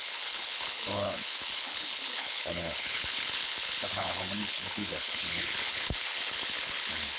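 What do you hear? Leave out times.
Boiled, sliced pork belly sizzling steadily in a hot frying pan with no oil added, its fat starting to render. The sizzle grows louder as more pieces go in, with two sharp clicks along the way.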